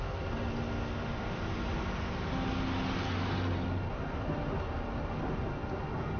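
Steady engine and road noise of a vehicle driving, heard from on board. A hiss swells about two and a half seconds in and drops off abruptly under a second later.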